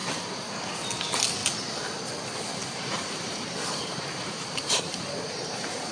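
Outdoor ambience: a faint steady high insect hiss with a few short, sharp crackles, a cluster about a second in and one more near five seconds.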